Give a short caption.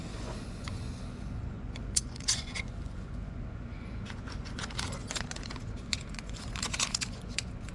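Small clicks, taps and rattles of plastic and metal parts as a Zhiyun Crane M3 gimbal is handled and its plate taken off, over a steady low hum.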